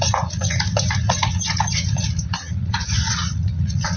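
Fingers squeezing and kneading wet crushed slate pencil paste in a stainless steel bowl: quick, irregular wet squishes and clicks, a few a second, over a steady low hum.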